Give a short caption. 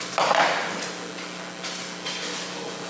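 A few sharp taps.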